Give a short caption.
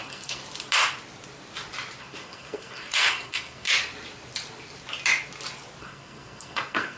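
Close-up eating of crab legs: shells snapping and cracking, meat being picked and chewed, with a fork clicking. Irregular sharp cracks.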